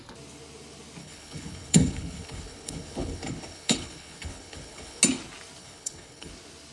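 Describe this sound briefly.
A steel ladle clinking and scraping against an iron kadai as pieces of dried buffalo meat are stirred in hot oil.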